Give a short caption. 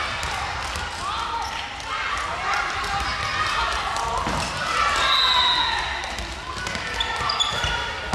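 A ball bouncing and thudding on a sports-hall floor during a children's ball game.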